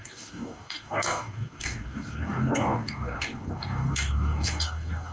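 Chewing juicy fresh pineapple: scattered wet mouth clicks and smacks, the sharpest about a second in.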